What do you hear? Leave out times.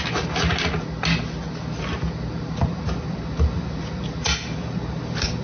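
A deck of tarot cards being shuffled by hand.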